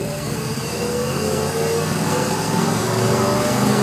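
1958 Chevrolet 2.5-ton truck running down the road, heard from inside the cab, its engine note rising slowly and getting louder as the truck picks up speed.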